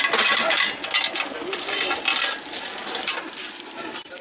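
Steel lifting chain rattling and clinking as it is gathered by hand, link against link and against the metal of the cylinder head. It stops about four seconds in.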